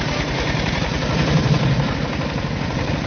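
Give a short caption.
Engine-driven portable bandsaw mill running steadily, its band blade sawing through a dry acacia log.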